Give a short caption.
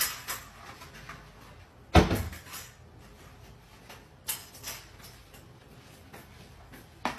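Kitchen cupboard doors opening and closing: a scattered string of sharp knocks and clunks.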